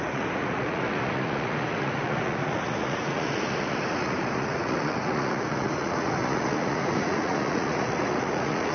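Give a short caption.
Steady rush of the ferry's churning wake water mixed with wind buffeting the microphone on the open deck at sea, with a low, even hum underneath.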